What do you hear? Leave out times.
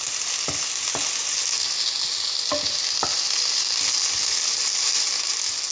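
Chopped onions and garlic sizzling in olive oil in a frying pan, with a wooden spatula stirring and knocking against the pan now and then.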